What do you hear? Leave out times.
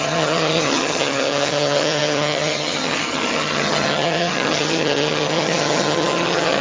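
Several two-stroke racing scooter engines at high revs, overlapping, their pitch rising and falling as the riders accelerate and back off through the corners.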